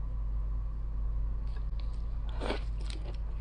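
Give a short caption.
Close-miked eating sounds: the shells of large red shrimp crackling and clicking as gloved hands peel them, mixed with wet biting and chewing. Irregular short clicks throughout.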